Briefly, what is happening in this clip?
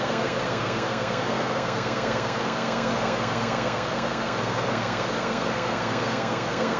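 Tractor engine running at a steady speed, an unchanging low hum with no revving.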